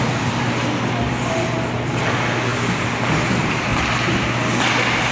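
Steady noise of an ice hockey game in progress in a rink, with no single clear event, rising slightly about four and a half seconds in.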